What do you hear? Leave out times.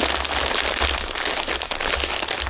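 Plastic poly mailer bag crinkling and rustling as it is pulled and torn open by hand.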